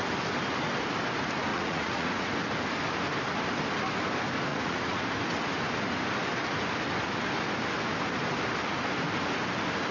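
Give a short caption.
Steady rushing outdoor noise.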